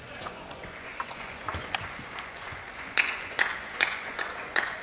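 Table tennis ball clicking off bats and table: scattered clicks at first, then a steady exchange of about two to three hits a second from about three seconds in, as in a rally.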